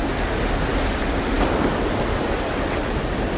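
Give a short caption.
Sea waves washing steadily against the shore, with wind buffeting the microphone.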